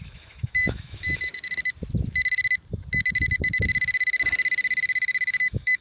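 Handheld metal-detecting pinpointer probing a freshly dug hole, its high-pitched alert tone stuttering on and off from about half a second in, then sounding continuously with a rapid pulse from about halfway: it has found a metal target in the soil. Soft knocks and scrapes of the probe and gloved hand in the earth come under it.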